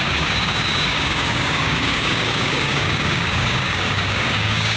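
Steady road-traffic noise with a low engine hum.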